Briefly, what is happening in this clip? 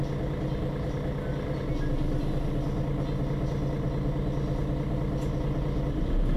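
Mercedes-Benz Citaro G C2 articulated bus engine idling steadily while the bus stands still.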